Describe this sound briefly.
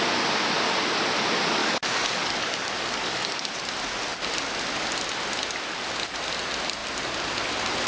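Muddy floodwater from an overflowing stream rushing across a street, a steady hiss of running water.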